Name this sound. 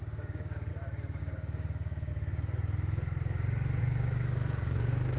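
engine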